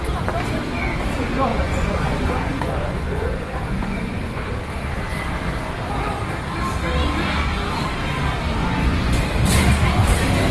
Sanchong, New Taipei city - Rooftop plaza